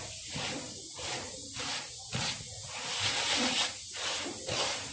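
Hands rubbing melted butter and oil into medium semolina in a wooden bowl: a gritty rustling hiss that comes in strokes, about two a second.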